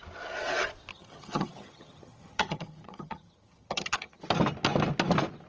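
A metal square and hands scraping and knocking against a plywood cabinet's shelves and sides. There are a few sharp knocks about two and a half seconds in, and a denser run of scrapes and knocks near the end.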